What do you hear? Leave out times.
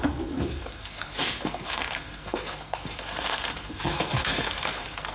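Scattered small knocks, clatter and rustling of someone moving about and handling things on a wooden table.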